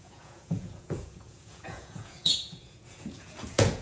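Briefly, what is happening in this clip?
A small basketball bouncing and feet thudding on a hardwood floor.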